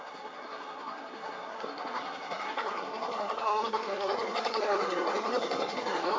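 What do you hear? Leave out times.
GWR Castle-class four-cylinder steam locomotive working hard as it approaches, growing louder.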